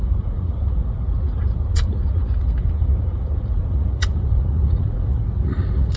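Steady low vehicle rumble heard inside a stationary car's cabin, with two sharp clicks, one about two seconds in and another a couple of seconds later.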